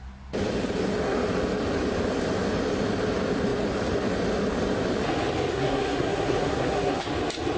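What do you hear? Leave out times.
A hand sledge hammer strikes a red-hot leaf spring on a block anvil.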